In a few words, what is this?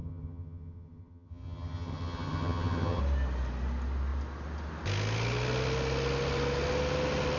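car crash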